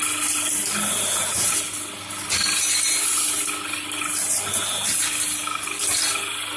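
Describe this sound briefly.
Paper plate making press running: a steady electric hum with several sharp metal knocks and clanks as the dies close and open.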